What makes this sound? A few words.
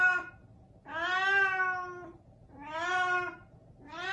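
cat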